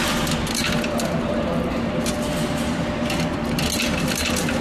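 Metal peso coins clinking and sliding inside a coin pusher arcade machine: scattered short, sharp clinks over a steady mechanical hum.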